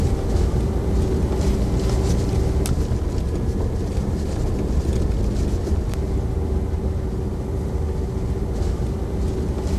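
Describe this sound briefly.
Opel Mokka X compact SUV driving by on a gravel track.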